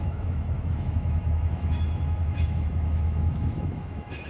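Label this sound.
freight train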